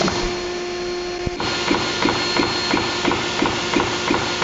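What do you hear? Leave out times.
Rubber cutting machines working in fast, regular strokes. First a die press clatters over a steady hum.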